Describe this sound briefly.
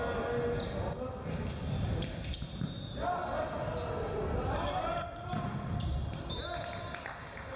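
Indoor volleyball rally in a large echoing gym: the ball is struck with sharp slaps on the serve and passes, while players shout calls to each other.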